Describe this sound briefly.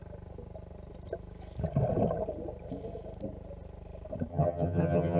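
Underwater sound through a submerged camera while hands fan sand and silt off a river bottom.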